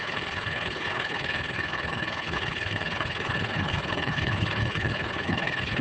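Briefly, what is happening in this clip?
Small engine of a motorised outrigger fishing boat idling steadily and loudly close by.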